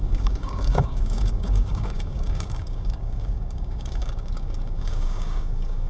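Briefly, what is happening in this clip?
Cabin noise of a 2018 Kia Forte S's four-cylinder car on the move: a steady low rumble of engine and tyres on the road, with scattered small clicks and rattles.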